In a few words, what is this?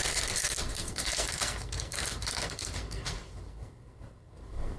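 card pack wrapper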